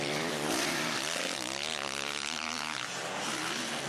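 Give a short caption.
Motocross bike engines revving hard, their pitch rising and falling repeatedly as riders accelerate, let off and jump.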